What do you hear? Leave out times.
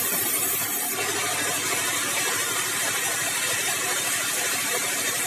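Band sawmill running as a bengkirai timber beam is fed through it on a rail carriage, the blade cutting the wood with a steady mechanical noise.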